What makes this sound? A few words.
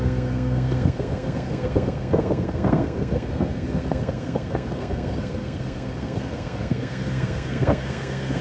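outboard motor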